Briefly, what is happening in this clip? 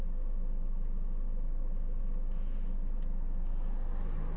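Engine and road noise heard inside a moving car's cabin: a steady low rumble.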